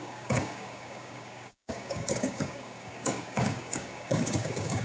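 Computer keyboard keystrokes, scattered and unhurried, about one or two a second, with a brief dead gap in the sound just before two seconds in.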